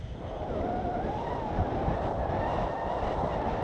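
Steady rumbling wind noise buffeting an action camera's microphone in flight under a tandem paraglider, with a faint wavering tone running through it.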